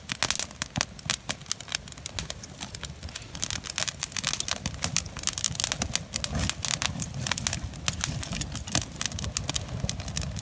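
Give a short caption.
Kindling fire of wood shavings and twigs crackling as it catches.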